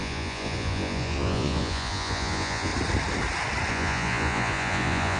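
Swollen creek running high and swift: a steady rush of fast water, with wind rumbling on the microphone.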